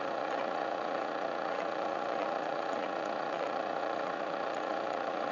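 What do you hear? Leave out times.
CNC milling machine running steadily as a number 8 center drill turns at about 200 RPM and feeds slowly into the workpiece: a steady hum of several tones that holds unchanged throughout.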